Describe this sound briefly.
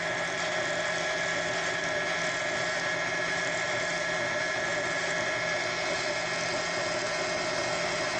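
Singer Heavy Duty sewing machine's electric motor running under the foot pedal, spinning the bobbin winder.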